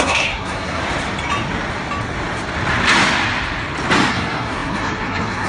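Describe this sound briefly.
Steady hum of a CNC hydraulic press brake running, broken by a few short, sharp metallic clanks of steel sheet being handled.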